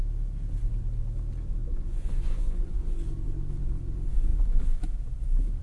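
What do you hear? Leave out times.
Inside the cab of a GMC Canyon AT4X AEV crawling over rough dirt: its 2.7-liter turbocharged inline-four runs at low revs under a steady low rumble, with occasional knocks as the truck works over the ground.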